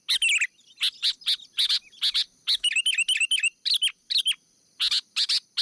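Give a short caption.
Sooty-headed bulbul (kutilang) calls played as a bird-lure recording to draw in wild bulbuls: dense, rapid chirping notes.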